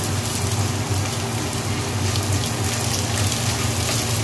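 Chopped onion, garlic and ginger sizzling in hot oil in a pot as they are sautéed and stirred: a steady, fine crackling hiss.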